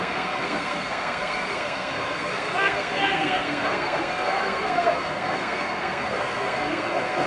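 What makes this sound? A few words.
ambient noise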